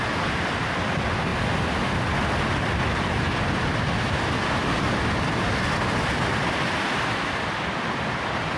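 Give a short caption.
Surf breaking on a sandy shore.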